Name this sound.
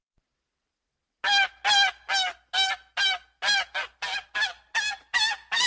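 goose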